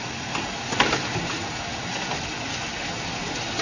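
Pie on a foil-lined tray being slid onto a metal oven rack, with a light clink about a second in and a few fainter clicks, over a steady hiss.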